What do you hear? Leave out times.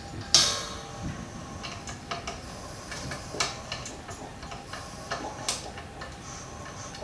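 Scattered light knocks and clicks of brewing equipment being handled at a kettle.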